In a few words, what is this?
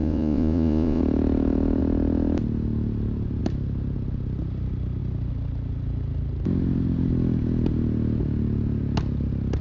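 motorcycle exhaust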